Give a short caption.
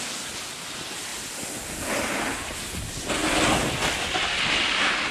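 Edges scraping across packed snow as the rider slides downhill, mixed with wind noise on the microphone.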